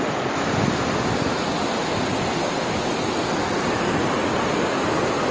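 Rushing water of a rocky mountain stream tumbling over boulders: a steady rush that cuts off suddenly near the end.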